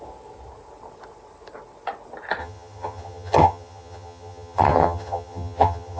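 Stamping supplies handled on a craft desk: scattered clicks, a sharp snap about three and a half seconds in, then a run of soft knocks and thumps.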